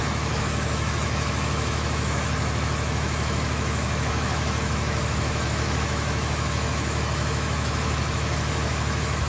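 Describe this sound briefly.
Scrap car baler's hydraulic power unit running steadily, a constant machine drone with a low hum.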